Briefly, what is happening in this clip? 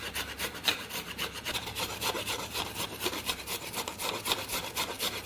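A carrot being grated on a small flat metal hand grater, with repeated rasping strokes of the carrot against the grater's teeth.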